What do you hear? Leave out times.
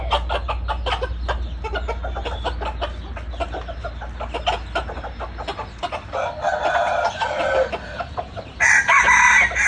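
Red junglefowl roosters clucking and calling.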